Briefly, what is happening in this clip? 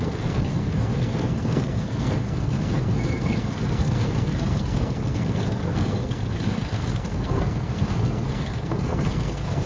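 A single-engine Cessna rolling out on a grass runway after touchdown, heard inside the cabin: a continuous heavy rumble and knocking from the wheels running over the rough turf, over the engine's low drone.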